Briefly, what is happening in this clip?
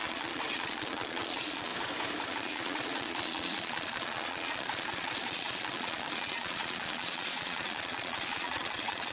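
Small engine of a concrete mixer running steadily, with a fast, even knocking beat that does not change.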